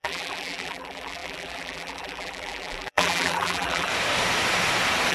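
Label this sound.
rain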